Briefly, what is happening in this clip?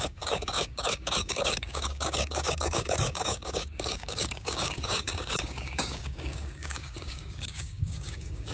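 Digging in dry soil.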